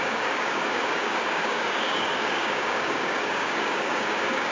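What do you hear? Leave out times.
Steady, even rushing of running water, as from a nearby stream, with no roaring from the stag.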